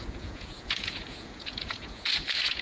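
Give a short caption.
Footsteps crunching on the loose stone ballast of a railway track: uneven crunches.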